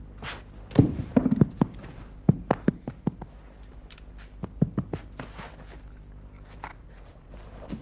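Irregular knocks, clicks and short scraping hisses of hands digging and scraping in sand.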